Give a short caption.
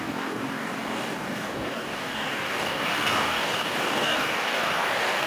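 Boeing 747-400's four Pratt & Whitney PW4056 turbofans at takeoff power as the jet climbs out low overhead.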